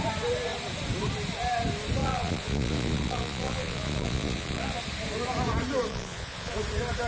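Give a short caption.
Waterfall water rushing and splashing down a rock face, steady throughout.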